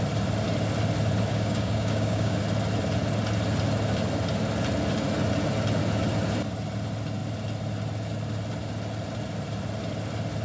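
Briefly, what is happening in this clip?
Claas Lexion 450 combine harvester running steadily while harvesting wheat.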